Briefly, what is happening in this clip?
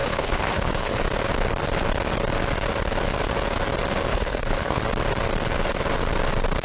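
Electric ducted fan of a radio-controlled model jet, heard from its onboard camera in flight: a steady high whine over a constant rush of air.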